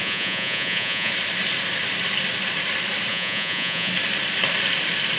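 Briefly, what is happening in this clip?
Bone-in mutton pieces frying in oil in a wok.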